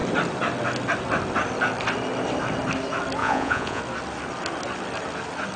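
A dog barking in the distance, a rapid string of short barks about four a second that thins out after the first couple of seconds, over a steady low background noise.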